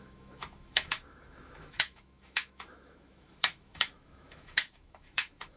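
Twist-grip gear shifter on a trike handlebar being turned, giving about a dozen sharp clicks at an uneven pace, some in quick pairs.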